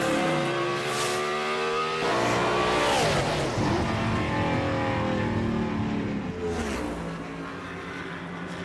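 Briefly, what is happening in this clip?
Radical sports-prototype race car engine revving hard on track, its pitch climbing and falling again and again as it accelerates and changes gear.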